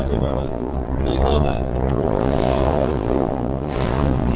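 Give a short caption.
Indistinct voices of people talking off and on, over a steady low rumble.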